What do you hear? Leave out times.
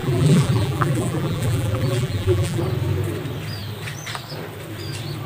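Short scratching and rubbing strokes of a hand tool working a foam sandal sole, in quick runs, over a low steady hum. A few faint bird chirps come in the first part.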